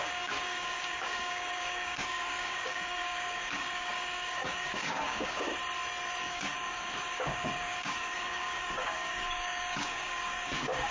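Irregular sharp clicks and scrapes of hand tools working the tread of a truck tyre, about a dozen in all with a longer scraping cluster near the middle, over a steady machine hum.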